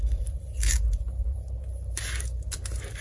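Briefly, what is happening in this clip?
Old screen adhesive tape being scraped and peeled off the edge of an iPad's aluminium housing with a pry tool: irregular short, scratchy scrapes and tearing strokes over a steady low hum.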